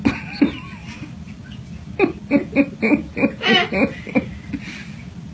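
A person laughing: two short vocal sounds near the start, then a run of about eight quick, evenly spaced laughs, roughly three a second, in the middle of the stretch.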